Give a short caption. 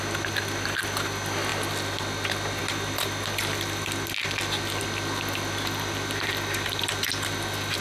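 Small knife scraping and cutting meat and sinew off the bone of a severed catfish head, giving irregular short clicks and wet crunches.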